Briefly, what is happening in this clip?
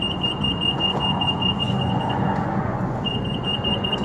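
EAS anti-theft gate alarm (CA 02 RF system) sounding during a test.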